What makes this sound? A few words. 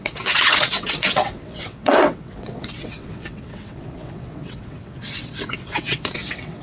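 card pack wrapper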